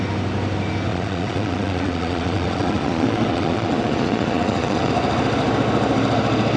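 Diesel engines of a Budd RDC rail diesel car running steadily as the car moves along the track, with a diesel locomotive idling close by. The drone grows slightly louder.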